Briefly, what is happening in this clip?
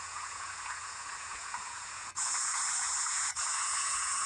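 Steady outdoor background of chirring insects.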